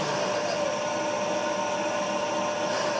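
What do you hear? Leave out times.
Milling machine spindle running steadily while a 5/16-inch twist drill bores into a metal bar.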